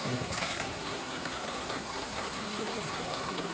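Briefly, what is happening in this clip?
Automatic mask welding machine running with a steady mechanical clatter.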